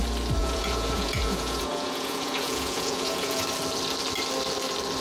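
Fish fillets frying in butter and olive oil in a stainless steel pan, a steady sizzle. A few sharp clicks of metal tongs come as the fillets are lifted out.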